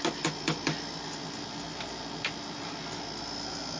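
Quick running footsteps, about five a second, stopping about a second in; then steady low background noise with one faint tick.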